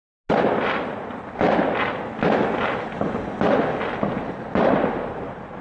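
Aerial firework shells bursting: six sharp bangs about a second apart, starting about half a second in, each trailing off in a rolling echo.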